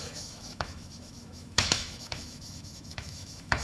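Chalk writing on a blackboard: faint scraping with a handful of short, sharp taps as the letters are struck.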